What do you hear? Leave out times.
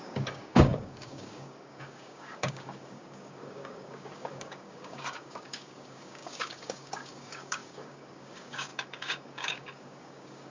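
Car doors of a Kia hatchback being opened and shut as people climb in: a string of knocks and clatters.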